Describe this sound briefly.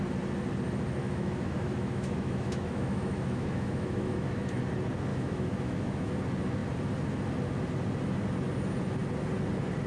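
Cabin sound of a V/Line VLocity diesel multiple unit running at speed: a steady underfloor diesel engine drone mixed with wheel and rail noise, even throughout.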